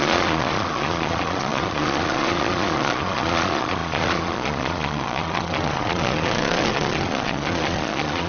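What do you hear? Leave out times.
Dirt bike engine running under load on a rough trail, its pitch rising and falling with the throttle, with frequent short knocks.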